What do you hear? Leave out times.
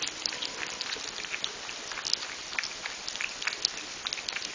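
Cats eating wet cat food from a plate.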